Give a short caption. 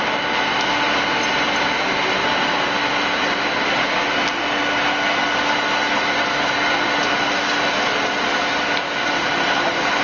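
Fire engines' engines and pumps running steadily, a constant machine drone with several held tones over a noisy hiss.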